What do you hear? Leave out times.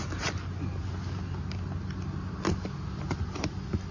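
Cardboard shipping box being cut and torn open by hand: scattered crackles and short sharp rips of tape and cardboard.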